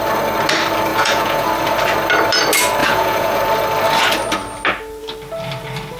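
Milling machine spindle running with a drill bit cutting through an aluminium bronze crosshead: a steady machine whine with several sharp metallic clicks and knocks. The machine stops about five seconds in.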